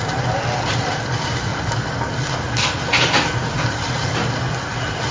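Milk tea simmering in a steel saucepan over a gas burner: a steady low burner rumble, with a few short bubbling hisses about two and a half seconds in as the tea comes up toward the boil.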